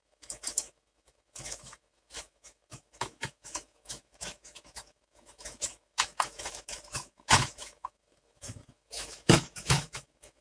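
Irregular small clicks and scrapes of hard plastic being handled: tweezers and fingers working the battery and its connector out of a JIE-STAR Air Musha X9 drone's battery bay. The clicks come more often in the second half.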